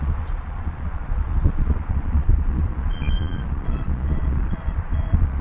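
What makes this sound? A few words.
wind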